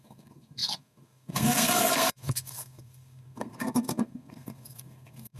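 Short bursts of handling noise from work on a toilet, starting with the water supply valve behind it being turned off: a loud rush of noise lasting under a second about two seconds in, then scattered clicks and scrapes, over a low steady hum.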